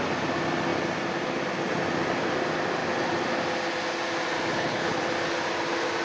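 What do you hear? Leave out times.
High-pressure water spraying from a rotating underbody wash wand against the floor and the car's underside: a steady hiss, with a steady mechanical hum underneath.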